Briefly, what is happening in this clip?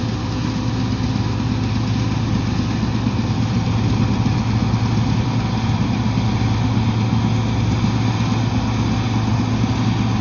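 John Deere 2266 combine harvester running while cutting rapeseed.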